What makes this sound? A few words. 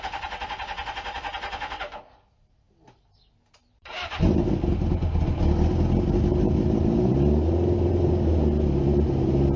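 motorcycle engine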